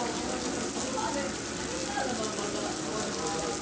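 Steady hiss of rain with people's voices talking in the background; both cut off suddenly just before the end.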